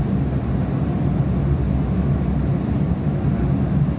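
Steady low rumble and hum inside a Siemens S700 light-rail car as it stands at a station platform.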